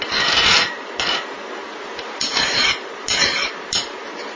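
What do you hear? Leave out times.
Hand file scraped across the freshly quenched steel of a cross peen hammer head in a file test, in about nine short, uneven strokes; the steel has hardened very well.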